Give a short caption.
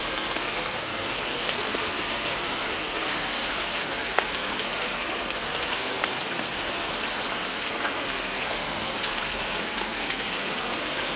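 Steady rain falling: an even hiss of rain with scattered sharper drop clicks.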